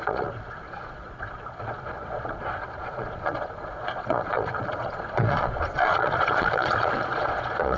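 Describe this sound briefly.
Water rushing and slapping against the hull of a sailing dinghy under way, with scattered sharp splashes and knocks.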